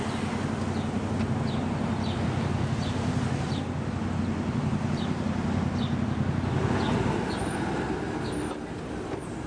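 Street traffic: car engines running close by with a steady low hum that eases off near the end, and a small bird chirping over it about twice a second.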